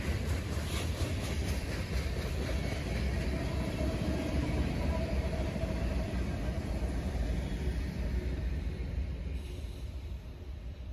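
Slow freight train's last cars rolling past, followed by its rear distributed-power diesel locomotives, an NS ES44DC and an AC44C6M, with a heavy low rumble. The sound fades near the end as the tail of the train moves off.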